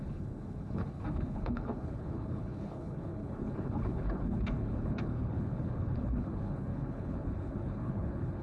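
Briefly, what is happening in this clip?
Car driving along: a steady rumble of engine and tyres on the road.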